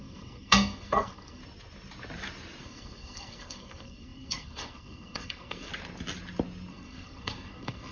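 Kitchenware knocking and clinking against a stainless steel cooking pot: two sharp knocks about half a second in, then a scatter of lighter clicks while drained rice is tipped from a plastic colander into the pot.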